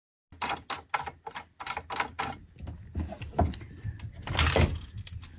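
Quick clicks at the battery terminal hardware, about three or four a second, starting just under half a second in, then scattered smaller clicks and one louder clunk about four and a half seconds in as the hands work the terminal and bus bar.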